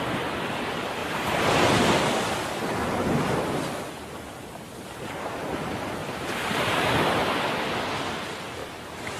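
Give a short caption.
Ocean surf: waves washing in.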